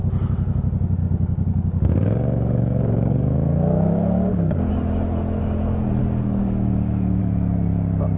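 Motorcycle engine running at low revs for about two seconds, then revving up as the bike accelerates away. The pitch drops sharply at a gear change a little past halfway, climbs again, then settles into a steady cruising note.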